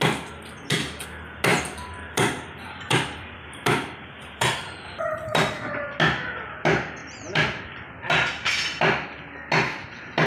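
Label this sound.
chopping wood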